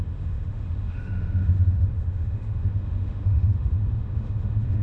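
Low, uneven outdoor rumble of city traffic and wind on the microphone, with a faint brief high tone about a second in.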